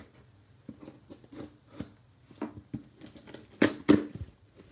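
Cardboard shipping box being handled and cut open with a blade: scattered scratching, rustling and light clicks, with two louder sharp clicks close together about four seconds in.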